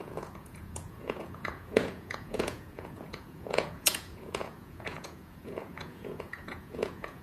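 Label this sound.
slate pencil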